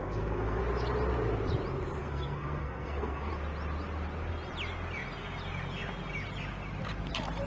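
Birds chirping and calling all around, many short chirps over a low steady rumble, with a few sharp clicks, one about one and a half seconds in and two near the end.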